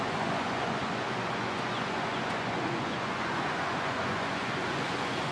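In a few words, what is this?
road traffic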